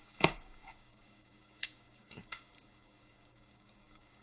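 Packaging being handled while a parcel is unwrapped: one sharp snap about half a second in, then a couple of fainter clicks, over a steady low electrical hum.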